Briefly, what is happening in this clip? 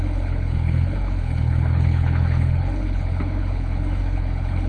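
Hitachi ZX26U mini excavator's diesel engine running steadily as the machine moves on its tracks.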